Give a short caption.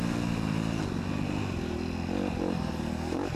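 KTM motocross bike's engine heard from on board, revving up and dropping back over and over as the rider opens and shuts the throttle and shifts gears.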